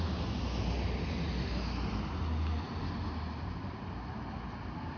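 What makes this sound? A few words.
traffic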